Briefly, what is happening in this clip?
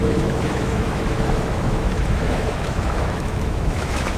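Wind buffeting the microphone over shallow surf water lapping around a wading angler, a steady rumbling noise.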